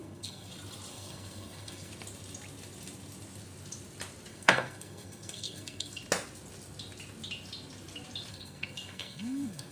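Battered squid rings deep-frying in hot oil in a wok: a steady sizzle with scattered spattering crackles. Two sharp clicks stand out about 4.5 and 6.2 seconds in, and two short squeaks come near the end.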